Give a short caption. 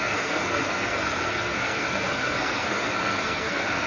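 Small electric motor running steadily, a whirring with a faint whine in it, that spins a model dummy rotary engine.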